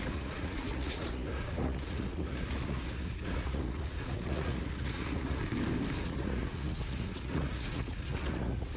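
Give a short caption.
Wind buffeting a GoPro's microphone and mountain-bike tyres rolling fast over a dirt trail, with scattered knocks and rattles from the hardtail bike going over bumps.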